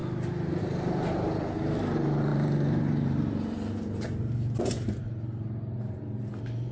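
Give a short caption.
A motor vehicle.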